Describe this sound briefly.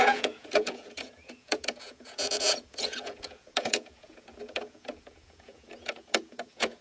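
A knife cutting and scraping through a thin clear plastic jar.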